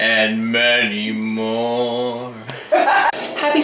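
A man's voice holding one long, low, drawn-out note for about two and a half seconds, followed by a brief burst of talk near the end.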